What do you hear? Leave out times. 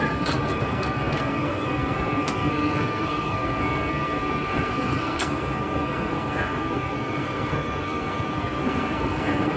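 Steady drone of running machinery at a pumping station, with a constant high whine over a lower hum.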